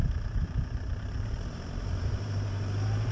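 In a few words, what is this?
pickup engine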